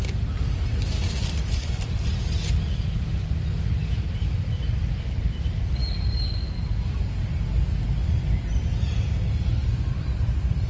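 Outdoor ambience: a steady low rumble throughout, a few faint clicks about one and a half seconds in, and one short high bird chirp about halfway through.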